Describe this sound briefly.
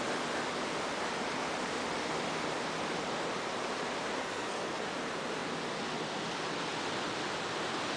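Sea surf breaking on a rocky shore.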